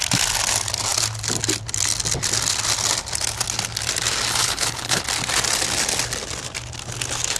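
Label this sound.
handling noise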